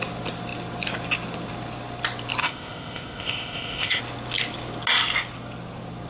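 Close-up chewing and mouth sounds of someone eating, with scattered small clicks and one sharper click about four and a half seconds in, over a faint steady hum.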